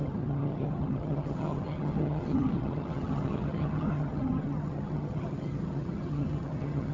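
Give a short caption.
Busy subway station and train ambience: a constant low rumble under the chatter of a crowd of boarding passengers.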